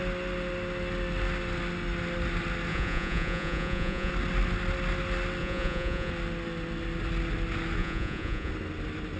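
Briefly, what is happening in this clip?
Snowmobile engine running at a steady trail cruise, heard from the rider's seat.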